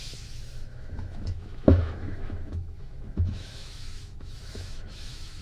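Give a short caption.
Close-miked ASMR handling sounds.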